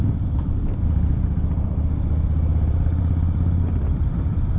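Harley-Davidson V-twin engine running under way. The engine note shifts about a third of a second in and drops away somewhat near four seconds in.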